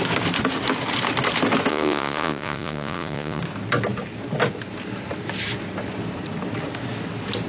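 Mud crabs being tipped out of a wet collapsible crab pot into a plastic tub: a dense pattering clatter of shells, claws and netting for the first couple of seconds, then a few separate clicks and knocks.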